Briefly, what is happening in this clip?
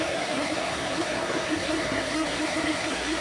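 Chauvet Intimidator Spot LED 250 moving-head light homing after power-up: a steady hum and whir from its cooling fan and pan/tilt stepper motors as the head swings into position.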